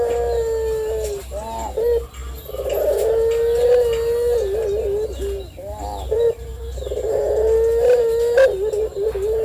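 Collared dove (derkuku) cooing in long drawn-out calls, each held near one pitch for two to three seconds, with short quick notes between them. Four such calls are heard.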